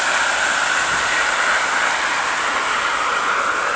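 Freight train of tank cars rolling away along the line: a steady hiss of wheels on rail.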